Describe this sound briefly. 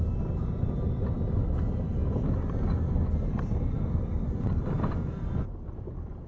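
Car rolling slowly along a gravel road, heard from inside the cabin: a steady low road and engine rumble with short crackles of gravel under the tyres.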